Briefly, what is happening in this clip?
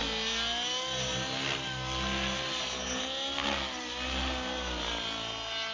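The O.S. 91HZ-R two-stroke nitro engine of a 700-size RC helicopter, with a Speed 3D tuned pipe, running hard together with the rotor blades. Its pitch rises and falls over and over as the helicopter flies aerobatic manoeuvres.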